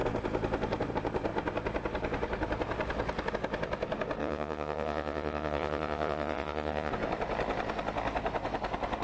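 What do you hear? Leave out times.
Bell 205A-1 (Huey) helicopter's two-bladed main rotor beating in a fast, even rhythm over its turbine engine as it comes down into a low hover and sets down, rotor still turning.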